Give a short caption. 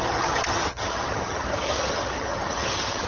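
Outdoor ambience.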